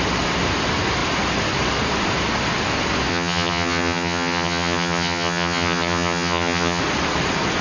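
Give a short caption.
River water rushing over and around rocks: a steady, even rush that does not change.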